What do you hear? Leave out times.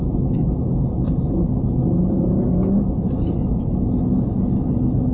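Steady low rumble inside a car's cabin: the engine running and the tyres rolling as the car creeps along in slow traffic.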